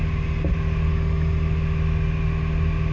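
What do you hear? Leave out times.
Steady drone of a light single-engine propeller airplane's engine and propeller, heard inside the cabin in flight.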